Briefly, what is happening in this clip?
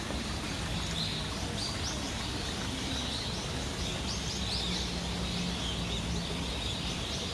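Small birds chirping and twittering again and again in the trees over a steady background hum.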